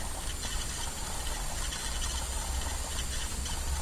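Small high-speed DC motor driving a homemade turntable platter by friction, its bare shaft pressed against the rim of a tin lid: a faint steady hum with light irregular ticking. The unpadded shaft-on-rim drive is not yet smooth.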